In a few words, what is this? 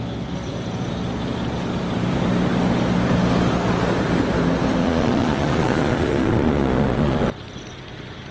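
motor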